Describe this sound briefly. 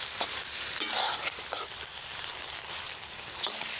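Frog meat sizzling in a wok while a metal spatula stirs it, scraping and clicking against the pan.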